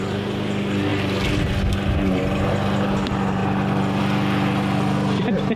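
An engine running at a steady speed, a constant low drone with no change in pitch.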